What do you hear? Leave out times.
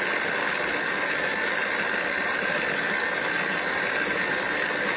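Stand mixer motor running steadily with a faint high whine, its dough hook turning flour into water, yeast and oil.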